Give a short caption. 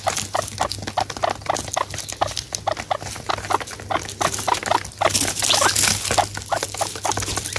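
Helmeted guineafowl pecking birdseed off the tops of wooden stumps: a dense, continuous run of small, quick beak taps on wood. A few short, high calls come now and then.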